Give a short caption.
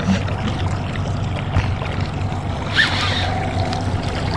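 Boat's outboard motor running steadily at trolling speed, a low even hum, with water noise around the hull.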